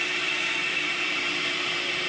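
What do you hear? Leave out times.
CNC router spindle cutting a wood panel.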